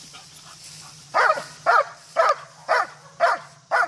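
German Shepherd dog barking hard and regularly at a helper holding a bite sleeve, the Schutzhund bark-and-hold, about two barks a second starting one and a half seconds in.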